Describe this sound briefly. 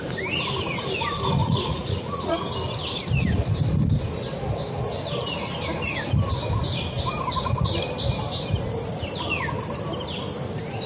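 Outdoor ambience of insects trilling steadily, with rapid pulsing chirps and many short falling bird chirps over it. There are a few low thumps.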